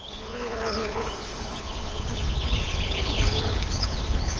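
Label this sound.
honey bee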